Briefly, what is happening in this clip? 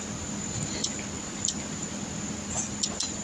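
A cat biting off and chewing blades of cat grass: a dozen or so short, sharp clicks at irregular intervals over near silence.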